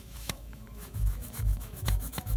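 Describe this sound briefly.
Handling noise.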